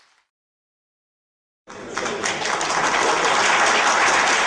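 Applause from a hall full of people, fading out at the start. After about a second and a half of dead silence it comes back suddenly, loud and steady.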